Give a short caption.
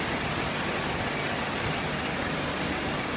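Shrimp conveyor and color-sorting machinery running steadily: an even, continuous hiss over a low electric-motor hum, with a few sharp clicks and a brief drop in level about four-fifths through.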